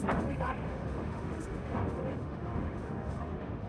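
Wind buffeting an outdoor phone microphone: a steady low rumble, with brief snatches of a voice in the first second.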